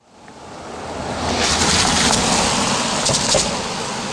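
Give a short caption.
A car passing on a wet road, its tyres hissing.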